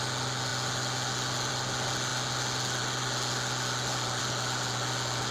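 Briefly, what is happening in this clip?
Fiat 980DT tractor's diesel engine running loud and steady at constant revs, working under load as it hauls a 10-ton digger uphill.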